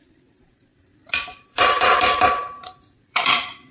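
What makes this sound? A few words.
spoon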